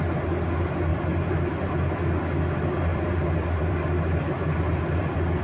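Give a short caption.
Boeing 737-800 cabin noise in cruise beside the wing: a steady low drone from its CFM56-7B turbofan engines.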